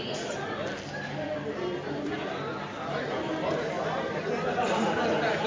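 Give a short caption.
Indistinct background chatter of many people talking at once in a large room, steady throughout.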